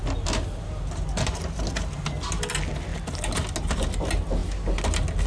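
Scattered light clicks and taps of plastic and small parts being handled as an HP G4 laptop's display panel is fitted back onto the opened machine, over a steady low hum.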